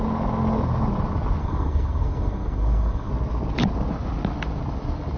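Two sharp knocks about half a second apart, roughly four seconds in, over a steady low rumble.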